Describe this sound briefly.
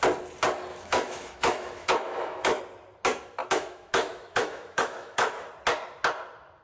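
Hammer driving nails into an old wooden board.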